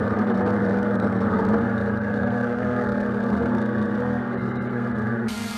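Xiaomi Mi Drone quadcopter's motors and propellers humming steadily, picked up by the camera it carries, with a rush of air. Near the end the sound switches abruptly to the drone hovering heard from the ground, a buzzing whine made of several steady tones.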